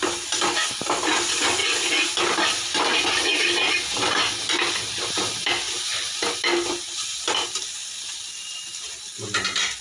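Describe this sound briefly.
Masala egg bhurji sizzling in a steel pan while a metal spatula stirs it, with frequent scrapes and taps of the spatula against the pan.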